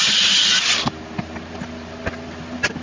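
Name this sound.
angle grinder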